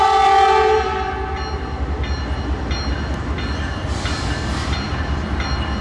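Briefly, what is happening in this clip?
A Norfolk Southern diesel freight locomotive's multi-note air horn sounds three blasts, long, short and long, the close of the long-long-short-long grade-crossing signal. After the horn the rumble of the approaching locomotive builds steadily louder.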